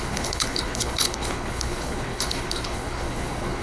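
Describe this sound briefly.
Fidget cube worked with the fingers right at the microphone.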